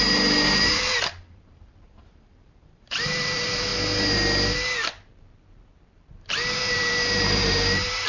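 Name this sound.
drill press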